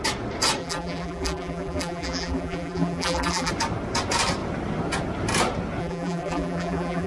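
Potato store-loading conveyors running steadily, with irregular sharp knocks and clatter of potatoes tumbling along the belts onto the pile.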